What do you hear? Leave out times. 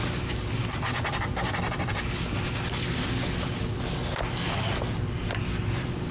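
Cloth rubbing and wiping over the plastic housing of a Filter Queen Majestic vacuum power head, steady scrubbing strokes throughout.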